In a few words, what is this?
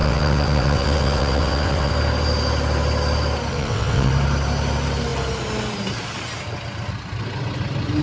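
bulldozer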